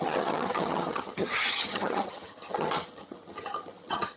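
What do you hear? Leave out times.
A bag rustling and small objects clattering as they are handled, in scattered short bursts.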